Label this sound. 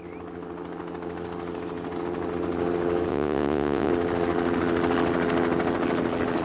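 helicopter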